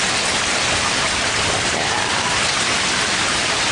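Rain falling steadily, an even hiss of rain on surfaces.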